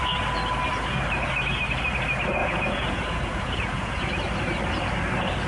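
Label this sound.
creek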